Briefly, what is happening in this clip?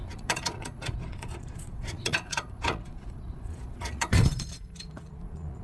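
A ball joint separator is tightened against the lower control arm of a 2009 Hyundai Accent: a run of sharp metallic clicks and clinks.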